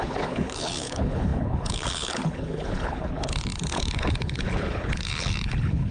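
Wind buffeting the microphone aboard a small fishing boat at sea, a steady low rumble. Short hissing swishes come in on top of it roughly every second and a half.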